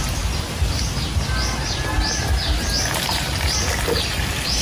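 A bird calling over and over: short chirps that slide downward, about two a second, over a low rumble of outdoor noise.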